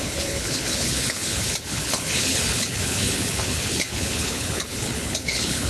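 Bacon sizzling steadily in a hot carbon steel wok, stirred and pushed around with a metal spatula.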